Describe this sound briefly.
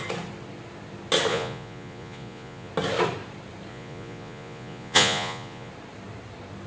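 Metal spatula scraping and tossing noodles in a large aluminium wok.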